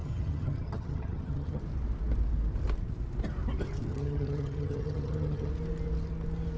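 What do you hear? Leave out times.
Wind rumble on the microphone and road noise from an e-bike being ridden.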